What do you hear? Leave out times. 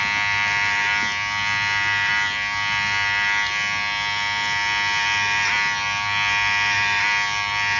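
Electric hair clippers switched on and buzzing steadily.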